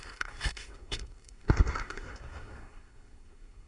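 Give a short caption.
Snow and jacket fabric scraping and rustling against a chest-mounted GoPro as a snowboarder shifts through deep powder, over a steady low rumble of wind on the microphone.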